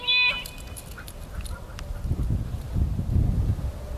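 A single short, loud, high-pitched call, about half a second long, serving as the recall signal to a dog lying out in the field. It is followed by a low, soft thudding rumble in the second half as the dog runs in.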